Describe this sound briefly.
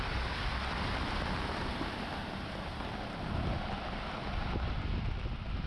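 Heavy rain pouring steadily, with wind buffeting the microphone in a low, uneven rumble.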